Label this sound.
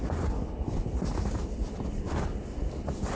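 footsteps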